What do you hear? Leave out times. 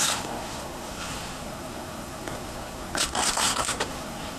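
Short, dry scraping and rustling sounds of hands working tinder and kindling while a campfire is prepared.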